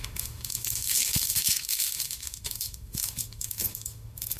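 Crinkling, rustling handling noise with scattered small clicks, densest in the first two seconds, as screws are searched for by hand.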